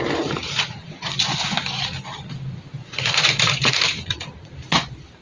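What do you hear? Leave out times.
Plastic piping bag full of spackle crinkling and rustling in short bursts as it is twisted and squeezed.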